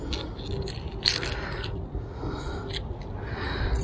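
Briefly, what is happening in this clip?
Lipless crankbait's treble hooks and internal rattle clinking in scattered light clicks and short rattles while the lure is worked free of a small bass's mouth by hand.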